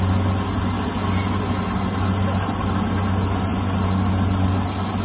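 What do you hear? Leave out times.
Rice combine harvester's diesel engine running steadily as the machine cuts through the paddy, a constant low hum.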